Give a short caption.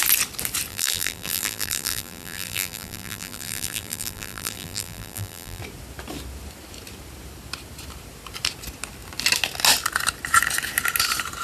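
Glossy slime being stretched and pulled by hand: sticky crackles, pops and tearing sounds that come in short clusters with quiet gaps between.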